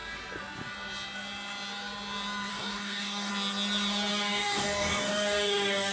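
Radio-controlled model airplane's motor running steadily in flight, a pitched buzz. It grows louder from about three and a half seconds in as the plane passes closer, then eases slightly near the end.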